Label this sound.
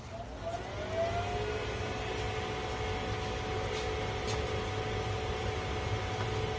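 grill fan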